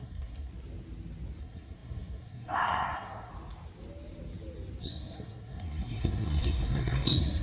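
A muntjac deer's single short bark about three seconds in. Two brief high chirps follow later, and a low rumble builds near the end.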